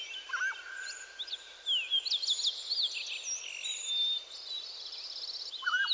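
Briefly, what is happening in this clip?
Birds and insects calling in woodland: overlapping clusters of rapid high chirps and trills.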